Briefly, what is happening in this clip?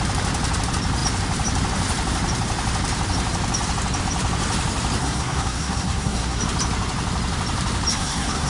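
Engine-driven rice threshing machine running steadily with a constant low mechanical drone.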